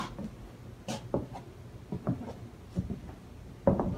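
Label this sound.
footsteps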